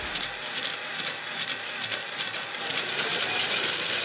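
A Metabo cordless drill-driver spinning the shaft of a home-made shredder's crank-rod mechanism, driving the frame of razor blades up and down, with rapid clicking from the mechanism. It gets louder about three seconds in.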